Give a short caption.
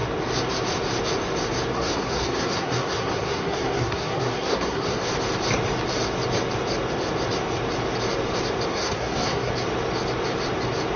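Graphite pencil scratching across sketchbook paper in many quick, short strokes, with a faint steady hum underneath.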